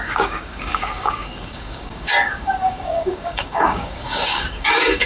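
Scattered scrapes and clinks of a long metal spatula against a steel karahi as raw chicken pieces are stirred into hot ghee and onions.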